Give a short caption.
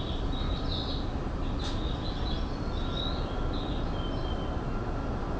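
Birds chirping in short, broken bursts over the steady hum of a stopped Seibu 30000-series train standing at a station.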